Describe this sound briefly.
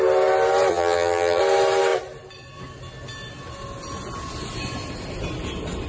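Steam locomotive's chime whistle blowing the grade-crossing signal: a long blast, a few short toots.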